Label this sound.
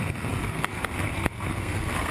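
wind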